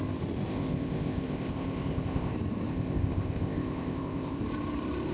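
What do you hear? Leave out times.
Motorcycle engine running under way, its pitch rising and falling several times with the throttle and gear changes.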